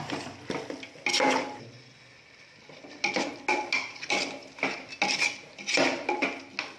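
Perforated metal spatula scraping and clinking against the sides and bottom of a metal pot while stirring a thick masala, in two spells of quick strokes with a short pause between; the stirring stops near the end.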